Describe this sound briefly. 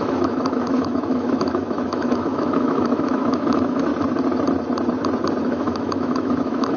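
Ducati Hypermotard's V-twin engine running while riding on a dirt road, holding steady revs with no clear rise or fall.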